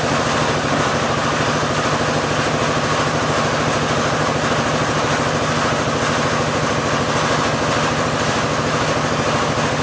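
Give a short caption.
Bore-well drilling rig running steadily at constant speed, its 6.5 hp petrol engine turning the drill string, with no change in pitch or level.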